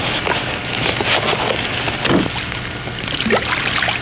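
Water sounds around a canoe in the rain: scattered drips and small plinks into the river over a steady light patter of raindrops on the water.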